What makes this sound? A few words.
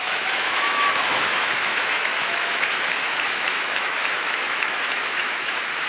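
audience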